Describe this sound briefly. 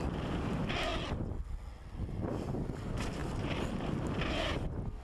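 Wind buffeting the action camera's microphone and tyres rumbling over dirt and gravel as a downhill mountain bike is ridden fast, with several short louder hissing surges along the way.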